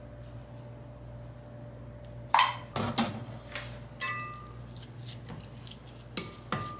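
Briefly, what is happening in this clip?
Dishes and cutlery clinking and knocking, a busy run of sharp clinks, some ringing briefly.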